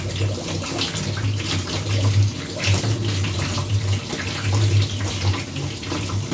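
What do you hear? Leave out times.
Kitchen tap running into a stainless steel sink while a pear is rinsed under it by hand.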